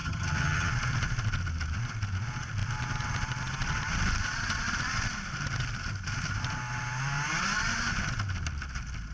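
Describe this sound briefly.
Radio-controlled vehicle's motor running and rising and falling in pitch as the vehicle speeds up and slows down, with a rushing noise over it as it drives through tall grass.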